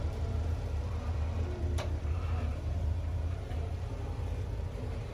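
Rock-crawling buggy's engine running steadily as it climbs a boulder ledge, with a single sharp knock about one and a half seconds in.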